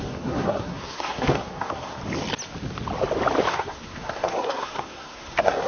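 Water swishing in repeated strokes, about one every second, over a steady background hiss.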